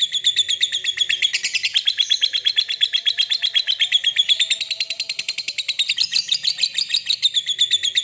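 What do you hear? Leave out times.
Lovebird's ngekek.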